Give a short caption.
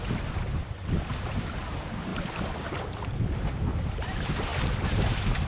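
Wind buffeting the microphone over the rushing wash of sea waves.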